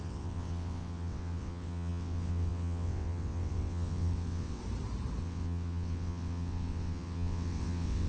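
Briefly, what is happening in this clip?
Traffic on rain-wet streets: a steady rumble of cars.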